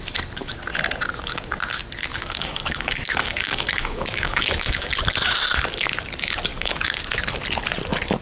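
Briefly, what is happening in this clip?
Italian greyhounds crunching and chewing popcorn taken from a hand, close to the microphone.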